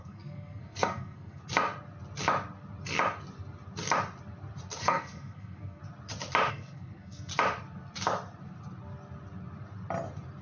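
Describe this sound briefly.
A kitchen knife slicing an onion on a wooden cutting board.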